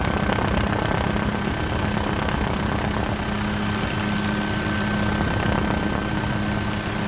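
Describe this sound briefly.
Helicopter running steadily: a constant drone with thin, unchanging high tones above it.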